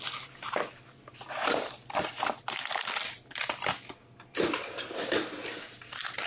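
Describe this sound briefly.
Plastic shrink-wrap and a foil card pack from a box of Topps Inception baseball cards crinkling and tearing as the box is unwrapped and the pack ripped open. The crackle comes in bursts with short pauses.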